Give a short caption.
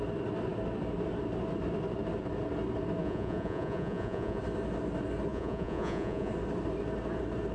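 A Metro Manila MRT Line 3 train heard from inside a moving passenger car: steady rolling and motor noise with a constant hum, unbroken throughout.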